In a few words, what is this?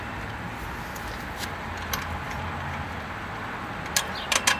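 impact driver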